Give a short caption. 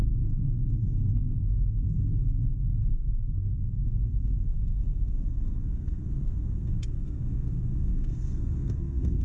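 Steady low rumble of a car being driven, heard from inside the cabin.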